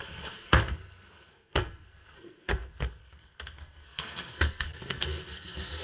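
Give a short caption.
Handling noise: scattered clicks and knocks of a plastic action figure being moved about by hand against a plastic toolbox.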